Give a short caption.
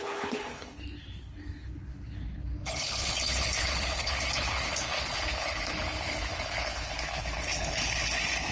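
Rice vadas deep-frying in hot oil: a steady sizzle.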